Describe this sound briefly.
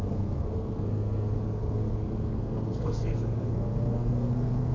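Inside the cabin of a 2015 Volkswagen Mk7 GTI cruising at night: a steady low drone from its 2.0-litre turbocharged four-cylinder engine, mixed with road and tyre noise.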